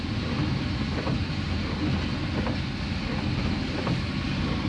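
Car driving in rain, heard from inside: a steady engine and road rumble under the hiss of rain on the windscreen, with a faint tick about every second and a half.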